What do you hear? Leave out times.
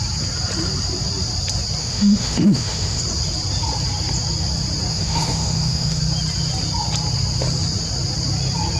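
Steady, high-pitched outdoor insect chorus.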